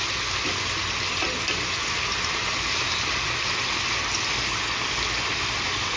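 Hand-cut potato fries deep-frying in peanut oil in a cast-iron skillet during their second, crisping fry: a steady bubbling sizzle. A single sharp click sounds about one and a half seconds in.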